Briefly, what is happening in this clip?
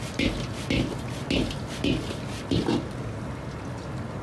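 Carbon-steel wok being worked with a metal ladle over a gas burner.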